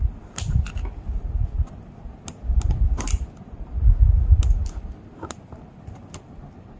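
Hot glue gun being worked over a plastic curd cup as glue is laid around its rim: faint, scattered sharp clicks with a few soft low knocks from handling.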